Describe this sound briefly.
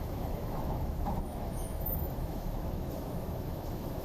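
Interior of an MTR East Rail Line R-train electric multiple unit running at speed: a steady low rumble of wheels on track and carriage noise.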